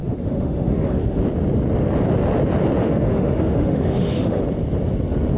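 Wind buffeting the camera's microphone: a loud, unsteady low rumble.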